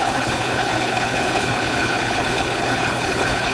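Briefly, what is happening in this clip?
1997 Marvel MV460 APC tilt-frame vertical band saw running and cutting through a large metal block.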